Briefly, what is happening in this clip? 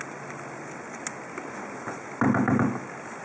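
Handling of a gutted Ruko oval lock cylinder and its parts: scattered light clicks and taps of the metal housing and plug.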